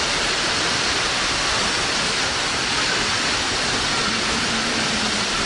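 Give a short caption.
A loud, steady rushing noise.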